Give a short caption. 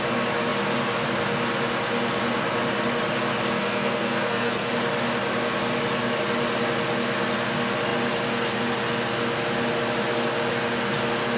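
Steady mechanical hum with a hiss, like equipment running continuously: several fixed low tones under an even whoosh, unchanging throughout.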